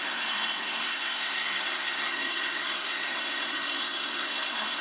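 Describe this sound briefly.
CNC router spindle running at high speed with its cutter routing a groove in a plywood sheet: a steady whine of several held tones over dense cutting noise.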